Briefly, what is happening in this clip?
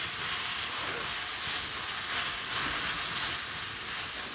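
Raw chicken pieces sizzling in a hot frying pan of onion-tomato masala as they are stirred with a wooden spatula.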